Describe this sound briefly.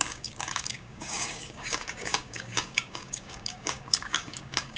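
Ice with basil seeds frozen in it being bitten and chewed: a rapid, irregular run of sharp cracks and crunches as the frozen shell breaks in the mouth.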